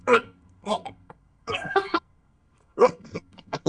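Laughter and short gagging, retch-like vocal noises from a man on an online voice call, made in disgust as if the thought has made him sick.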